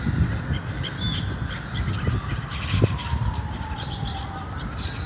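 A flock of gulls calling: many short, overlapping cries, with a low wind rumble on the microphone. Underneath, a faint tone slowly rises and falls.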